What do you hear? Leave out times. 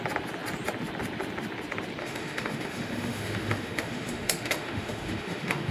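Hand screwdriver driving a screw into a sliding patio door frame: light, irregular metal clicks and scrapes.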